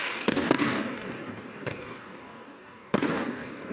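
Aerial fireworks exploding: dense crackling that fades away, with sharp bangs about half a second in and two loud bangs near the end.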